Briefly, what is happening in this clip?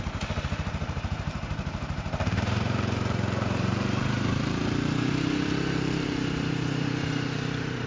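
ATV engine idling.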